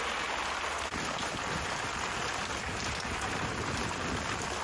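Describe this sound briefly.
Garden hose spray nozzle spraying water onto plastic seedling trays and potted plants.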